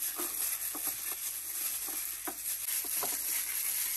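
Raw chicken pieces being mixed with spices in a ceramic bowl by a hand in a thin plastic glove: soft, irregular wet squishes and small taps, several a second.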